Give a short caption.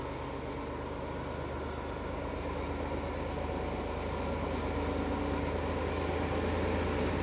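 Diesel locomotive of the Italian State Railways (FS) hauling a passenger train.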